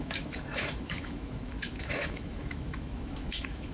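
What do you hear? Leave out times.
Close-up eating: chewing and wet mouth clicks as food is eaten, with now and then a clink of a utensil against a dish.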